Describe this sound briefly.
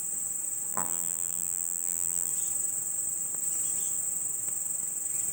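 Steady, high-pitched chorus of insects, one continuous shrill buzz that never lets up.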